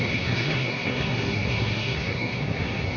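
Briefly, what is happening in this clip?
Steam locomotives on the move.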